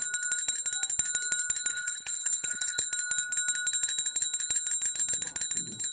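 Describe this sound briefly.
A 2-inch golden semicircle-shaped Indian cow bell shaken rapidly and continuously.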